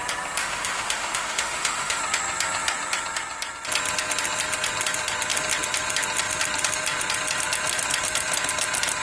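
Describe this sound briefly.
Small electric motor and gear train inside a motorised Thunderbird 2 model whining steadily with a regular clicking as it extends the landing legs and lifts the fuselage.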